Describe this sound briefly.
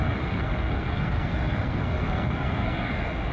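Steady wind noise on the microphone mixed with water rushing past a windsurfing board under sail.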